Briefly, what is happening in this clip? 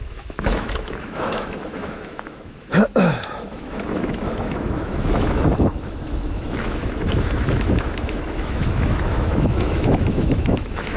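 Mountain bike ridden down a muddy trail.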